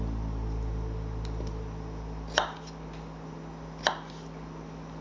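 Knife blade knocking down onto a wooden cutting board twice, about a second and a half apart, while cutting soft baked butternut squash into pieces.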